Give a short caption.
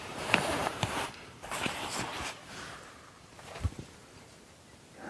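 Close whispering with rustling and handling of clothing and gear, coming and going in irregular bursts.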